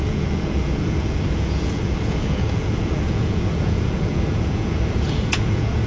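Boeing 737-800's CFM56-7B jet engines idling, heard inside the cabin as a steady low rumble. A single sharp click sounds about five seconds in.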